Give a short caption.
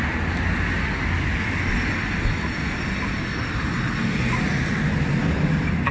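City street traffic: steady road noise of cars passing.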